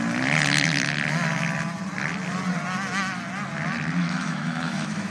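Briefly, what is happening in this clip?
Several motocross motorcycle engines racing, their pitch rising and falling as the riders work the throttles, over a steady low hum.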